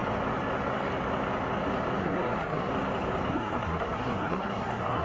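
Mercedes-Benz concrete mixer truck's diesel engine running steadily.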